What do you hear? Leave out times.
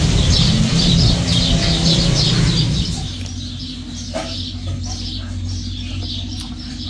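Many small birds chirping rapidly together over a low rumble.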